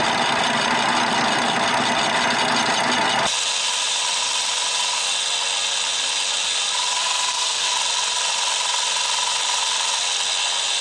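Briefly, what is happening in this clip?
Wasino LRS-55A lathe: two clicks.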